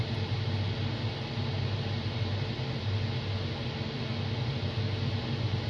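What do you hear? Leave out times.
A steady low hum with an even hiss, like a fan or other running room equipment, holding the same level throughout with no distinct knocks or clicks.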